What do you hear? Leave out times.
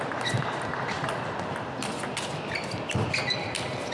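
Table tennis rallies.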